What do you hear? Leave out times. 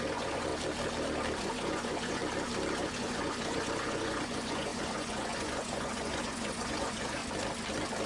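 Tohatsu 9.8 hp four-stroke outboard running at idle in neutral just after a cold start, with water splashing as its cooling water is pumped through.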